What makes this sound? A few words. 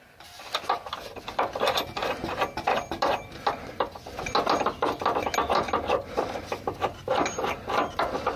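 power tool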